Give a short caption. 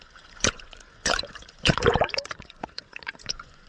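Sea water splashing and sloshing over a camera held at the surface by a swimmer, the camera ducking under and back up, gurgling while it is under. Irregular sharp splashes come one after another.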